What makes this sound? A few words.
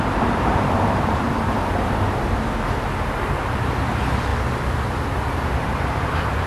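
traffic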